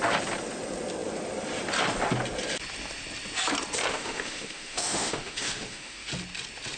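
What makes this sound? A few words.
steam locomotive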